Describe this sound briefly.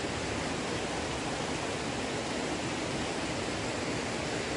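Mountain stream running over boulders in a small cascade: a steady rush of water.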